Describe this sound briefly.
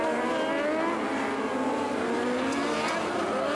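Several 600cc micro sprint cars' high-revving motorcycle engines racing around a dirt oval, their pitches overlapping and rising and falling constantly as they lift and accelerate through the turns.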